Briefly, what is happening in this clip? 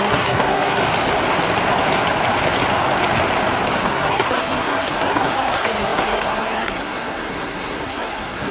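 OO gauge model train, locomotive and coaches, running along layout track: a steady rumble of the motor and wheels with fine clicking over the rail joints.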